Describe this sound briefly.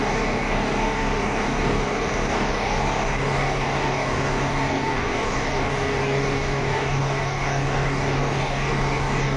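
Reciprocating refrigeration compressor driven by an electric motor, running steadily: a loud, even machine drone with a constant hum. It is the one compressor in service, with the other two units standing idle.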